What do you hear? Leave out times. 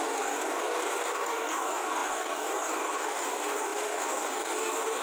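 12 HP mini tractor's engine running steadily under load while its rear rotary tiller churns through dry soil, a continuous mechanical drone with a grinding, rasping edge.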